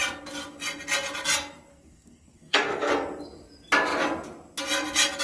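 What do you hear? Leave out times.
Metal spatula scraping across the steel plate of a flat iron griddle as it slides under pancakes to flip them. Several scraping strokes, each with a ringing tone from the plate.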